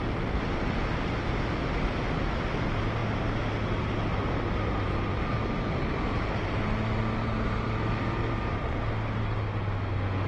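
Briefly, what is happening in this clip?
Yamaha MT-09's three-cylinder engine running on the move, its pitch stepping and sliding up and down with throttle and gear changes, under a heavy rush of wind and road noise.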